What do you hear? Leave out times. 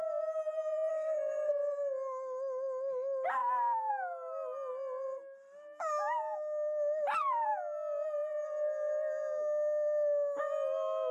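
A schnauzer howling along in long wavering notes that swoop up and slide back down, with a few short breaks for breath. Under the howls a woman sings, holding lower, steadier notes.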